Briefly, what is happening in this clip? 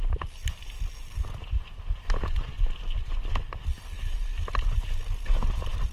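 Mountain bike being ridden along a dirt singletrack, with frequent clicks and knocks as the bike rattles over the trail surface. Wind rumbles on the microphone throughout.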